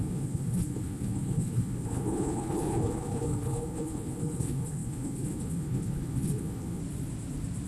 Lokovec, Čepovan, Slovenija - Three deers fighting for the territory 01
Čepovan, Slovenia